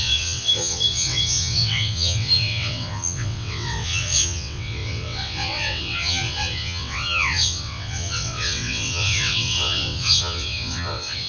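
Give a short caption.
Birds chirping and calling, with many short chirps and a few sweeping whistles, over a low background hum.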